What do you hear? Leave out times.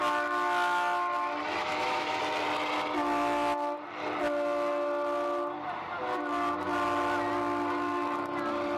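Semi-truck air horns sounding in long, loud chord-like blasts of several notes at once.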